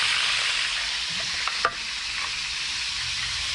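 Whole tilapia frying in hot oil in a nonstick frying pan, a steady sizzle, with one sharp knock about one and a half seconds in.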